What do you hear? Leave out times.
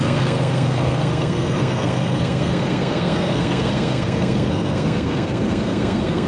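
Canadian Pacific freight train passing.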